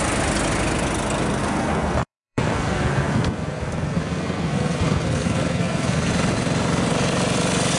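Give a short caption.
Vintage cars and a vintage motorcycle driving past one after another, their engines running over steady road traffic noise.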